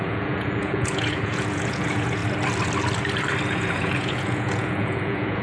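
Water poured from a glass jug into a pot of thick kadhi curry, running from about a second in until near the end.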